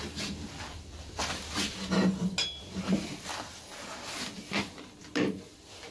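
Plasma-cutter torch and its cable being handled and laid down on a metal workbench: a series of light knocks and clunks, the two sharpest about four and a half seconds in.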